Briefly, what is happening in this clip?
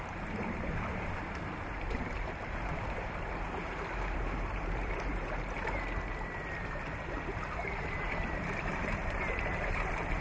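Harbour ambience around sailing luggers: a steady wash of water and wind noise, with a low rumble that swells now and then.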